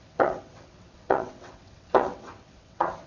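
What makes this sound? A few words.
chalk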